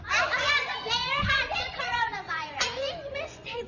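Several children talking and calling out over one another in high voices, with a short thump about one and a half seconds in.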